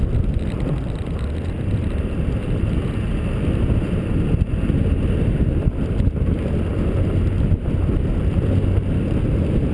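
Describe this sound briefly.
Steady rush of wind buffeting an outside-mounted camera and road noise as a 2002 Chevrolet Silverado pickup drives at speed over a snow-covered road.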